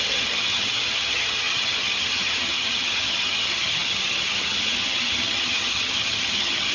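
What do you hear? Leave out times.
Vacuum oil extractor hose sucking oil out of the engine's oil filter housing, a steady hiss.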